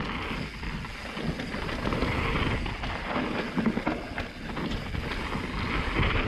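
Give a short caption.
Santa Cruz Megatower full-suspension mountain bike descending a rough trail at speed: tyres rolling and skidding over dirt and rock, with frequent knocks and rattles from the frame, chain and suspension over impacts, and a low rumble of wind on the action camera's microphone.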